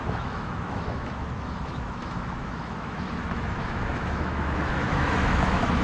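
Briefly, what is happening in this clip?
Road traffic going by at an intersection: two swells of car and tyre noise.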